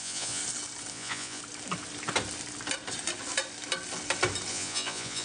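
Crushed garlic sizzling in hot cooking oil in a stainless steel saucepan, with irregular clicks and scrapes of a utensil stirring it against the pan.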